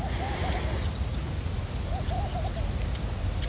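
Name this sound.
bird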